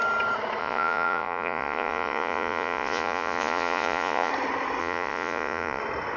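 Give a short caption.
The 1/14 scale Kabolite K988 (CAT 988K) RC wheel loader runs with a steady engine note and mechanical whirring as it works.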